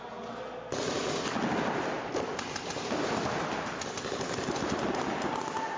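Paintball markers firing in rapid succession, the shots running together into a continuous rattle that starts abruptly about half a second in and thins out near the end.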